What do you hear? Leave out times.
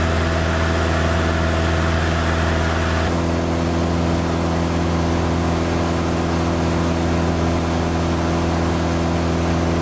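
Cessna 172 floatplane's piston engine and propeller droning steadily in cruise, heard from inside the cabin. The tone of the drone changes abruptly a few times.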